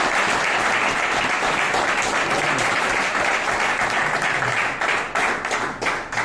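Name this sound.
applause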